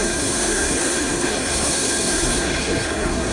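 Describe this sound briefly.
Model trains running on a layout: a steady motor hum and the rumble of wheels on the track.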